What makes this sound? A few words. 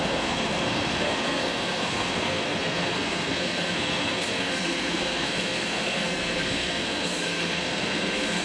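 freight train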